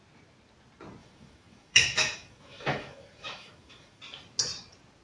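Metal spoons clicking against ceramic bowls: a few short, sharp taps, irregularly spaced, starting about two seconds in.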